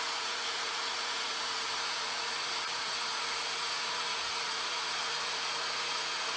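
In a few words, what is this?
jigsaw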